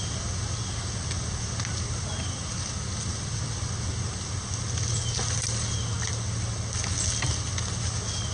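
Chickens pecking at a hanging red cabbage and moving in dry leaves: a few sharp taps and light rustles over a steady background hiss, with faint short high chirps every second or so.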